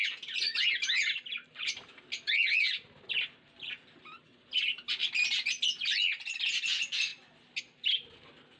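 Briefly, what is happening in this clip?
Budgerigars chirping and chattering in quick runs of high calls with short pauses between, over a faint steady hum.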